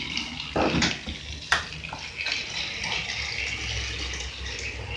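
Battery-powered toy Thomas train running along plastic track with a steady whir, with a knock just under a second in and a sharp click shortly after.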